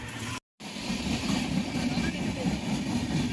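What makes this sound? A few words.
train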